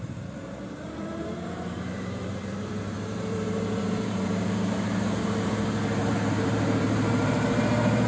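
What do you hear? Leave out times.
Antique trucks driving past one after another.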